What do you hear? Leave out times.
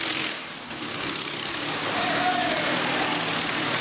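A motorcycle engine running and revving inside a wooden Wall of Death drum, the noise filling the drum, with crowd voices underneath.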